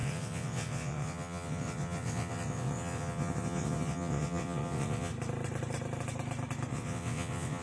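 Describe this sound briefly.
Suzuki Panther TXR 150's single-cylinder two-stroke engine idling steadily, with a rapid even firing beat.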